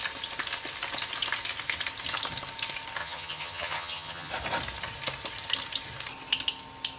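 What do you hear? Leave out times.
Battered chicken pieces frying in oil in a stainless steel pan.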